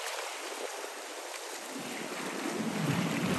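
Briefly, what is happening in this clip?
Wind buffeting the microphone over the steady rush of sea water and waves.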